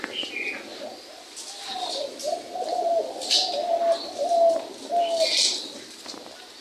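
A dove cooing in a run of repeated low notes, with short high chirps from a small bird about every two seconds.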